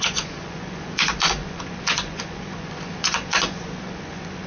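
Computer keyboard keys pressed a handful of times at uneven intervals, typing new values into settings fields, over a faint steady low hum.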